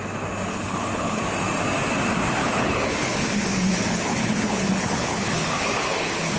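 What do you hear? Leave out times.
Greater Anglia Class 745 electric multiple unit (Stadler FLIRT) running through the station at speed.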